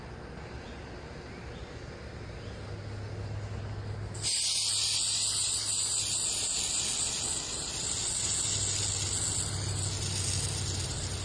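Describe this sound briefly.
Water spraying from a garden hose nozzle.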